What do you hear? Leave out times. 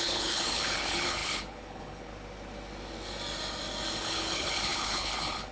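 A high-speed-steel spindle roughing gouge cuts a wooden spindle blank spinning on a wood lathe at about 2,500 rpm.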